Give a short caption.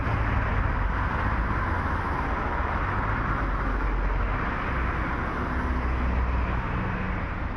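Hamburg U-Bahn DT2 electric trains running on the track, with a steady low rumble throughout.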